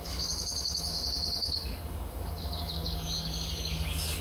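A small songbird singing two rapid, high trills, each about a second and a half long, over a steady low rumble.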